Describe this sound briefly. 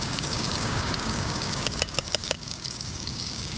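Fish pieces sizzling in hot oil in a small camping frying pan.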